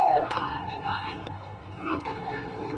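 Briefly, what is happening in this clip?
Players and spectators at a baseball game shouting and cheering in several bursts.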